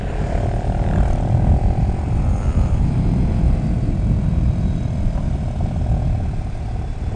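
Wind buffeting the microphone of a moving motorcycle, with the 2015 Yamaha New Vixion Advance's 150 cc single-cylinder engine running underneath at cruising speed, its note rising and easing a little.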